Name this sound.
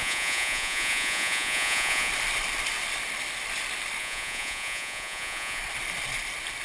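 river rapids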